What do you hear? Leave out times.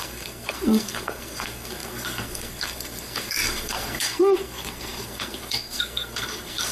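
A fork clinking and scraping against a plate and a paper food cup during a meal, in scattered light clicks and taps.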